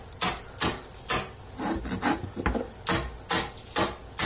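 Chef's knife finely chopping scallions on a wooden cutting board: sharp knocks of the blade against the board, about two to three a second, with a softer, irregular stretch in the middle.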